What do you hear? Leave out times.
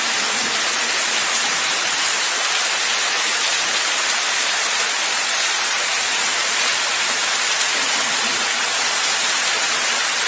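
Steady rain falling on leaves, an even hiss.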